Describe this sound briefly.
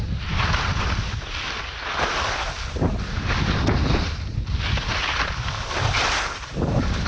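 Skiing-or-riding edges carving and scraping through snow on a fast downhill run.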